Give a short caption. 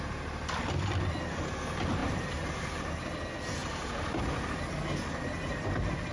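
Automated side-loader garbage truck with a McNeilus body, its diesel engine running as it pulls up to the curb, with air brake hisses and sharp clanks from the body and lift gear.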